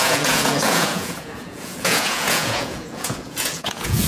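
Packing tape being pulled off its roll and pressed onto a cardboard box to seal it, two long pulls with a short pause between. A sharp knock near the end.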